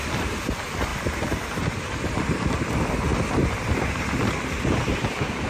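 Wind buffeting the microphone: a steady low rumble with irregular gusty thumps.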